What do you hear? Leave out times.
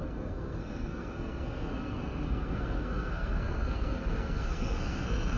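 Street traffic noise.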